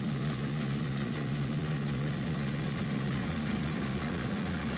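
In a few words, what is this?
combine harvester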